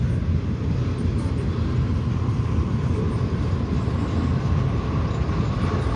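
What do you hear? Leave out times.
Freight cars of a CSX mixed manifest train rolling past at close range, a steady rumble of wheels on rail.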